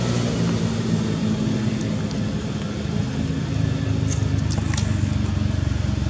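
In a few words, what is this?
engine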